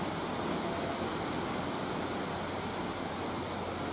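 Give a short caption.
Steady rush of heavy surf breaking against the shore.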